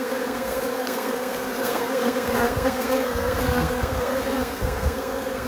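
Honey bees buzzing over an opened hive and a lifted brood frame, a steady hum, with low bumps mixed in from about one and a half seconds in.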